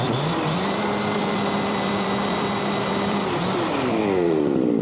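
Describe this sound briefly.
Husqvarna 372 XP two-stroke chainsaw with a modified muffler, revved with no load.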